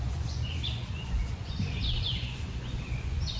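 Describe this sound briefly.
Wild songbirds chirping, many short calls one after another, over a steady low background rumble.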